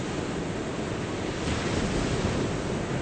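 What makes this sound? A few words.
ocean waves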